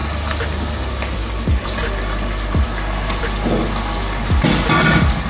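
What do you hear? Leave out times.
Rabbit pieces sizzling in hot olive oil and garlic in a stainless steel pot.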